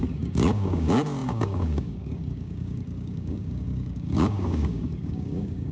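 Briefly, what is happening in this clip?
Motorcycle engine running at idle and being blipped on the throttle.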